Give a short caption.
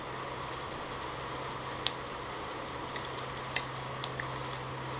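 Eating the pulp of a wild jackfruit off a wooden spoon: a scattering of short, wet clicks and squishes.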